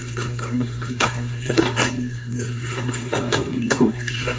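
Corn on the cob being bitten and chewed close to the microphone: faint, irregular wet clicks and smacks, over a steady low hum.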